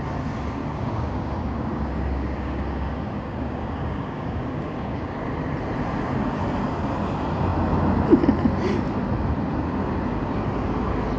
Soundscapes > Other
A woman's soft laughter during street noise
cars, voice